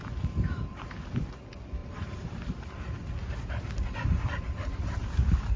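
A dog panting, over a steady low rumble.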